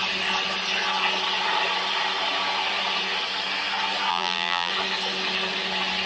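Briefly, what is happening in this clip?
Angle grinder with a white cloth buffing wheel running steadily, polishing a stainless steel spoon lure with buffing compound in the final polishing stage: a constant motor whine with the hiss of the wheel against the metal.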